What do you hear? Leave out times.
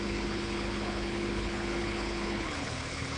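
Sonalika tractor's diesel engine under load, straining to pull free of deep paddy-field mud.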